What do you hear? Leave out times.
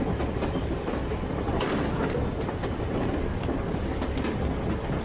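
Steady low rumble of a railway carriage in motion.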